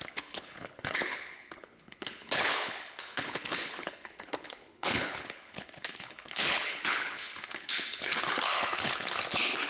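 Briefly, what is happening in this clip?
Stiff plastic blister packaging being cut open with a utility knife and pried apart, the plastic crackling and snapping in dense, irregular bursts.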